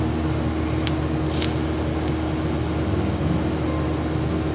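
TIG welding arc running steadily as a bead is laid with hand-fed filler rod: an even hum and hiss from the arc, with two brief crackles about a second in.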